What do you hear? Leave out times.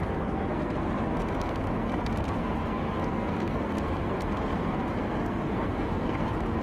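Steady tyre and engine noise of a Subaru XV, heard from inside the cabin while cruising through a road tunnel.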